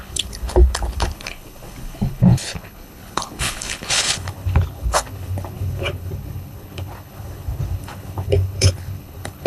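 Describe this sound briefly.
Close-miked eating sounds: chewing and biting on chicken biryani off the bone, with scattered sharp mouth clicks.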